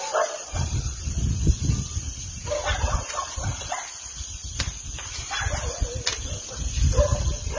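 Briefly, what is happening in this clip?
Dogs barking in scattered bouts.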